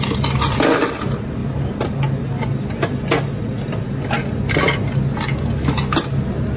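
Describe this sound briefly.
Quarters clinking and rattling as a hand scoops them out of the coin compartments of an opened U-Turn bulk vending machine: a scatter of short metallic clinks over a steady low hum.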